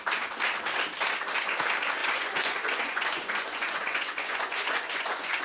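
Audience applauding, many hands clapping together; the applause starts suddenly and keeps up at a steady level.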